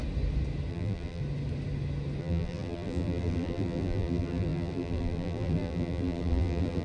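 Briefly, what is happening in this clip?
Cabin noise of a Boeing 737-800 taxiing: its CFM56-7B jet engines running at low taxi power with a steady hum, under a constant low rumble of the aircraft rolling along the taxiway.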